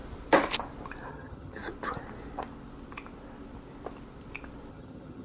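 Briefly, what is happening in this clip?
Eggs being cracked and separated by hand over a glass bowl: faint, scattered clicks of shell and soft wet sounds.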